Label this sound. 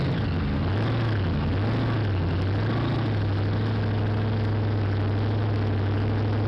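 car engine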